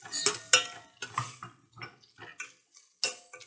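Metal ladle clinking and scraping against a metal cooking pot in short, irregular strokes as cooked kohlrabi pieces are stirred into onion masala.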